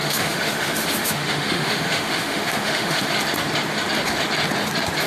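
Cardboard shipping box being handled and turned in the hands, with scattered small clicks and taps and two louder knocks, about half a second and three and a half seconds in, over a steady background noise.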